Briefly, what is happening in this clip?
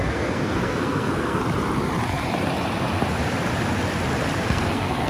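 A stream running over rocks: a steady, even rushing of water.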